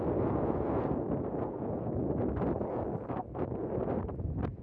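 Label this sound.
wind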